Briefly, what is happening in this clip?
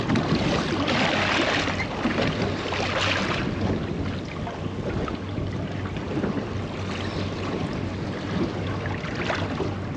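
Wind buffeting the microphone and water lapping and slapping against a small boat's hull, in uneven gusts and swells.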